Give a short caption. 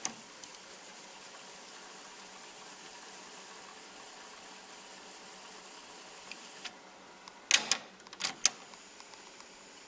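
Sansui SC-1110 cassette deck's piano-key transport controls clunking as they are pressed and released, about five pairs of sharp clicks, with the tape mechanism whirring between presses.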